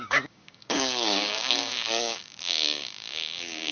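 A long, buzzy, fart-like noise with a wavering pitch, starting about a second in and lasting roughly two seconds, after a couple of short vocal sounds.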